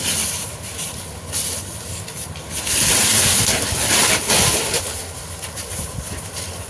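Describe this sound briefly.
Paper rustling and crinkling as sheets are handled and folded by hand.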